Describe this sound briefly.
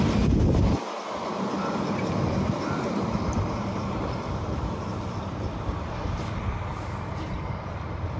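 Road traffic passing close by on a two-lane road.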